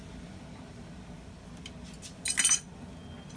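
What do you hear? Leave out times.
Metal clinks of an adjustable twisting wrench being set onto a hot steel bar clamped in a vise.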